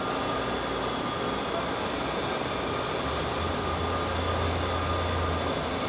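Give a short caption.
Steady, even rumbling noise.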